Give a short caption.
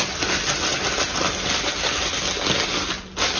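Plastic bread bag crinkling as it is handled.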